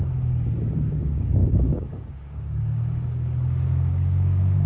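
Diesel engines of off-road 4x4s and a farm tractor running steadily with a low hum. The hum drops away briefly a little after two seconds in, then returns.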